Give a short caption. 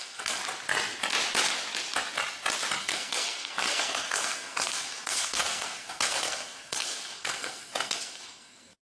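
Brothers Pyrotechnics '100 Snappy Days' 100-shot F2 firework fountain going off: a rapid, irregular string of sharp snaps and pops from its small whizzing bursts, over a continuous hiss.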